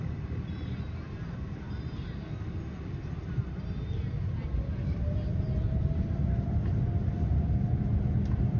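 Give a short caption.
Airliner's turbofan engines spooling up to takeoff power, heard inside the cabin.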